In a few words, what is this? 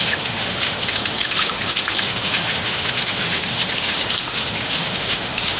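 pouring water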